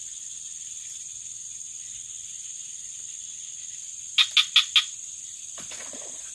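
A frog in the swamp gives four quick, loud croaks about four and a half seconds in, over a steady high insect drone.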